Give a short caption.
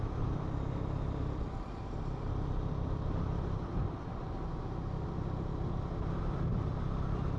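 Motorcycle running steadily while riding along a road, its engine drone continuous and even.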